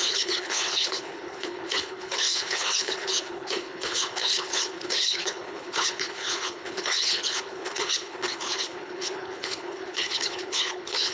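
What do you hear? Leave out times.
Metal spoon stirring thick mashed cauliflower in a stainless steel saucepan, scraping and clinking against the pan's sides and bottom in quick, irregular strokes. A steady low hum runs underneath.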